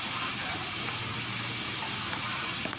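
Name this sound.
pouring water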